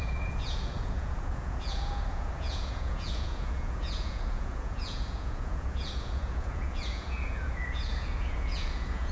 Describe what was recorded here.
Levels are pushed high on this recording, just to hear if something finally comes out of the drone hum. SD-702, DPA 4060, AB position.